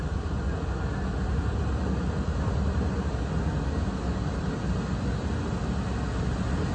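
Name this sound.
diesel locomotive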